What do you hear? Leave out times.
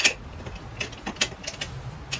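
Aluminium extrusions being handled and fitted together in a vise: faint, irregular metallic clicks, clinks and light scrapes as a short piece is slid along the rail, some clicks coming in quick clusters.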